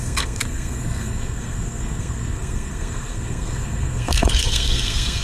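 Summer insects droning in a steady high tone over a low rumble. About four seconds in comes a sudden loud whoosh, the swish of a spinning rod casting a small topwater lure.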